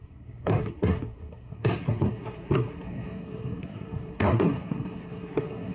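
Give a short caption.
Workbench handling noise.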